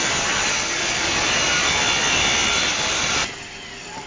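Circular saw cutting through corrugated tin roofing panels, running loud and steady, then cutting off abruptly about three and a half seconds in.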